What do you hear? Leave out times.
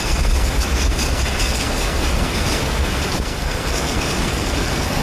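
Wind buffeting a handheld camera's microphone with a heavy low rumble, over crackling rustle of dry leaf litter underfoot.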